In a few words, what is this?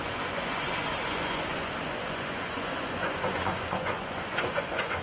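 river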